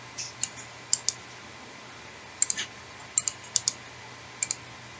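Computer keyboard keys being struck slowly and unevenly, a dozen or so sharp clicks, some single and some in quick pairs, over a faint low hum.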